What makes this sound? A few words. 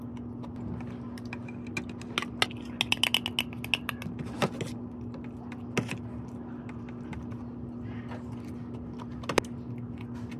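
hum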